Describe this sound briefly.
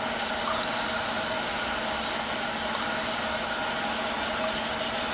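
Cotton rag rubbing wood stain onto a small wooden cylinder case, a steady, even wiping.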